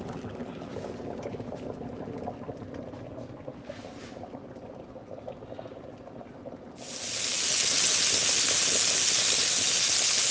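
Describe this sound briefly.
A pot of water bubbling at a rolling boil.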